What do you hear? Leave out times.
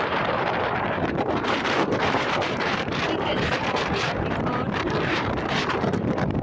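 Strong, gusty wind buffeting a phone's microphone.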